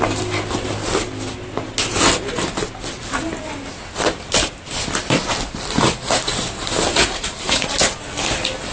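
Cardboard parcel with taped packing being handled and turned over by hand: quiet, irregular rustles, crinkles and taps.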